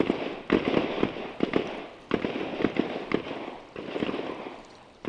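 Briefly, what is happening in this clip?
A few sharp clicks.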